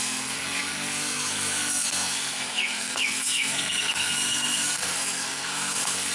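Rural outdoor ambience: a low steady motor hum underneath, a few light clicks, and a bird calling about two and a half seconds in with three quick downward whistles followed by a short rapid trill.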